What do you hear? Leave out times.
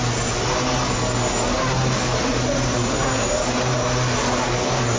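Electric Gaui Hurricane 200 micro RC helicopter in flight: a thin, high electric-motor whine that wavers slightly in pitch as the throttle changes, over a steady rotor hum and a hall's echoing background noise.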